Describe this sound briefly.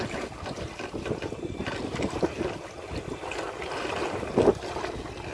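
Wind buffeting the microphone over a choppy sea, gusting up and down, with water moving around the boats.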